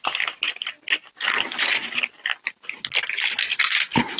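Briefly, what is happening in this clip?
Thin pages of a small Bible being leafed through by hand: a run of short, irregular paper rustles and flicks.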